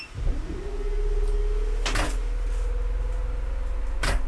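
Out Equip Pro 12V rooftop air conditioner (10,000 BTU) starting up. A short beep as its control panel is pressed, then a steady low hum with a thin tone that slowly rises in pitch as the unit spins up. Two sharp knocks come about two seconds in and near the end.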